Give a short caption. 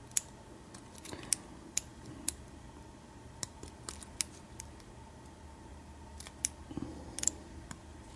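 Irregular, sharp metal clicks and ticks of a hook pick working the pins inside an American Lock 1100 padlock held under a tension wrench; the clicks are pins setting as the pick lifts them.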